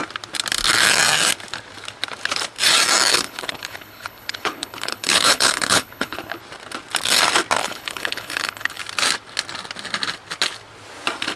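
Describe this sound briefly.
A plastic snack wrapper being torn open and crinkled in the hands, in a series of rustling bursts with short pauses between them.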